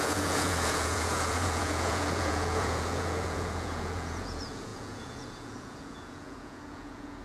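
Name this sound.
diesel train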